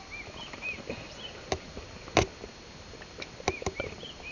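Male lion feeding on an impala carcass: sharp crunching and tearing bites, the loudest about halfway through and a quick cluster near the end. Short high chirps repeat in the background.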